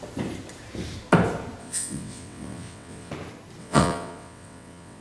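Steel-tip darts striking a Winmau Blade 6 sisal bristle dartboard: three sharp thuds, two close together and a third about two seconds later.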